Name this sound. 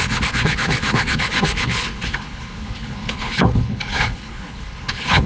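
sandpaper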